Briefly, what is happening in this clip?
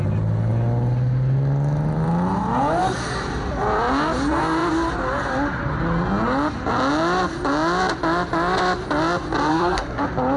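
A car engine revved hard over and over.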